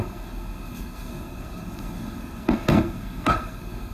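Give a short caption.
Plastic cat litter box and scoop being handled, with scattered clicks and a few sharp knocks.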